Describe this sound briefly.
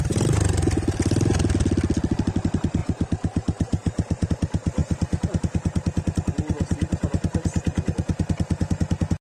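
Motorcycle engine idling with a steady, even beat.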